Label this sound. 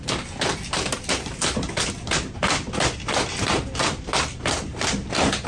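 hand clapping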